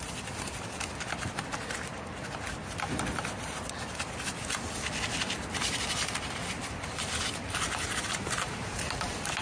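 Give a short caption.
Hand car-cleaning work.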